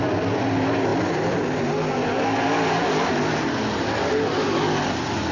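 Several crate late model race cars' V8 engines running on a dirt oval at once. Their overlapping engine notes rise and fall as the drivers get on and off the throttle.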